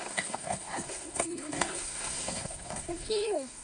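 A cardboard box full of discarded packaging being handled and lifted: scattered rustles and light knocks of cardboard and trash, with faint voices in the background.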